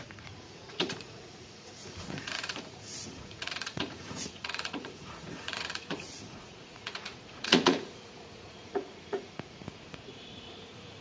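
Royal Enfield Bullet 350 single-cylinder engine being kicked over without firing: irregular clicks, clatters and clunks of the kickstart lever and engine turning, loudest once about eight seconds in.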